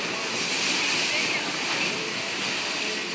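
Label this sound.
storm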